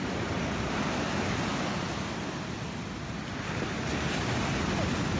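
Strong surf breaking and washing up a sandy beach, with wind buffeting the microphone. The surf grows louder from about three and a half seconds in as a bigger wave breaks close to shore.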